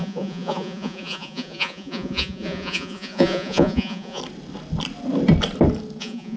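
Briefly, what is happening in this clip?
Close-miked chewing of soft pancake with pepper salad.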